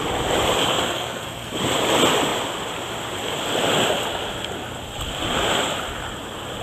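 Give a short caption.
Legs wading through shallow river water.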